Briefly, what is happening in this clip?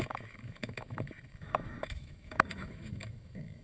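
Underwater noise on a spearfisher's camera: scattered sharp clicks and knocks.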